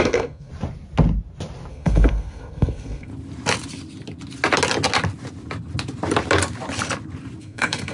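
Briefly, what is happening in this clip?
Small objects being handled and shuffled aside on a desk: irregular rustles, light clicks and knocks as items are picked up and set down.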